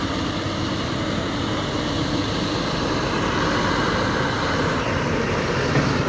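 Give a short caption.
Heavy prime-mover trucks pulling multi-axle low-loader trailers laden with train cars roll slowly past.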